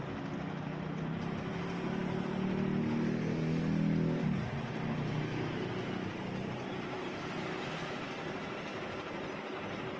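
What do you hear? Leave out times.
Homemade carpet spin dryer, a used plastic barrel spun by a motor, running with a steady whirring rumble.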